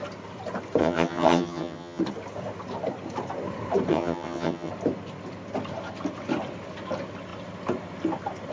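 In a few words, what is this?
water lapping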